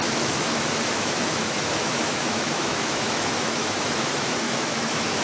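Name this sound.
rain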